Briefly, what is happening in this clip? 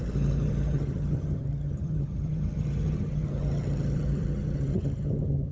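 Storm wind buffeting the microphone.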